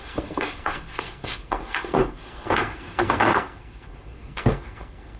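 Rustling and soft knocks of a cardboard parcel and paper shopping bag being carried and handled: a run of irregular, quiet rustles and taps that dies away about four and a half seconds in.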